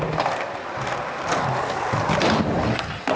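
Small hard wheels of a stunt scooter rolling over skatepark concrete and wooden ramps, with repeated sharp knocks and clacks of the deck and wheels hitting the surfaces.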